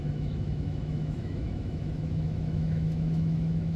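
Jet engines of a Ryanair Boeing 737 heard from inside the passenger cabin as it moves on the ground: a steady low drone over rumble, its pitch stepping up slightly about two seconds in.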